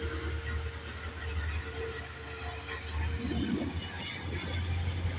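Indian Railways train rolling past, a continuous low rumble with a thin, high, steady tone above it.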